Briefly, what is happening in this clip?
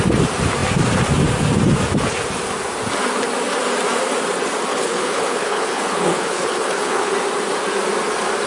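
Honey bees buzzing at a hive entrance: the steady hum of many wings.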